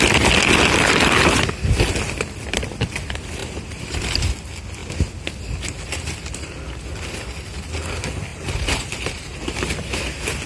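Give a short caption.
Dry leaves and twigs rustling and crackling as a hand picks honey mushrooms from forest litter at the base of a stump.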